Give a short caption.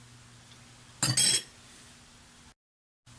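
Metal teaspoon clinking against a porcelain bowl as a soy sauce mixture is stirred.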